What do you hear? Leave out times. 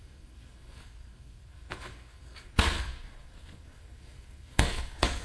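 Hanging heavy punching bag being punched: four hard hits.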